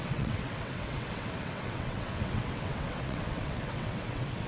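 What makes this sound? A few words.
ocean surf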